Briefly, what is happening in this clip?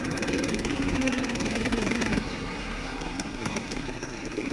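Off-road motorcycle engine running on a woods trail, its revs rising and falling with the throttle.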